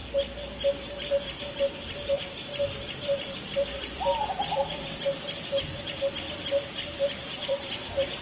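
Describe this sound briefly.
Outdoor animal ambience.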